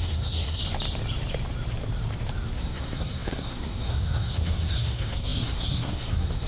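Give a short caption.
Steady high-pitched insect chorus of crickets.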